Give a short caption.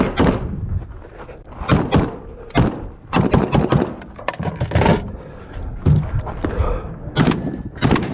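Gunfire in quick pairs and short strings with brief pauses between them, starting with a pistol.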